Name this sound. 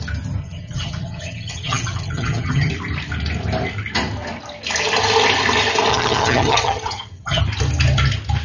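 water tap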